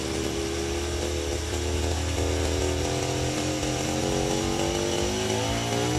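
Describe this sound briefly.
Small two-stroke hedge trimmer engine being pull-started: about four short pulls on the recoil starter.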